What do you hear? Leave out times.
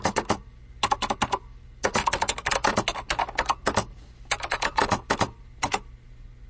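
Typing on a computer keyboard.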